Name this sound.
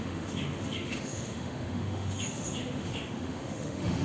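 bird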